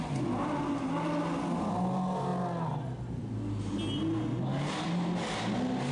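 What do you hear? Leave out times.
Supercar engines revving hard in repeated blips, the pitch climbing and falling back several times, with a few sharp cracks between the revs.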